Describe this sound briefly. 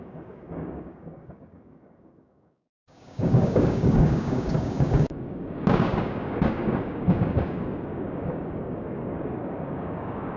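Thunderstorm: rain with rolling thunder.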